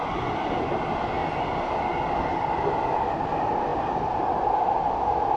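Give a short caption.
SMRT C151 metro train heard from inside the car while running between stations: a steady rumble of wheels on the rails with a high whine that wavers slightly in pitch.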